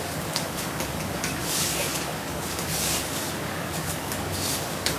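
A comb drawn repeatedly through long straight wig hair, giving a string of faint, brief swishes.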